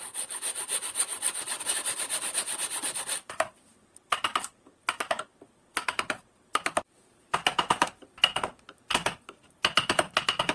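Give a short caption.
Hand tool scraping and rubbing on a carved cypress wood block.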